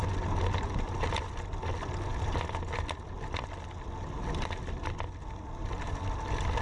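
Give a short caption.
Steady wind rumble on a bicycle-mounted camera's microphone during a fast downhill on a dirt road. Over it, the bike's tyres run on loose dirt and gravel, with frequent short rattling clicks as it goes over bumps.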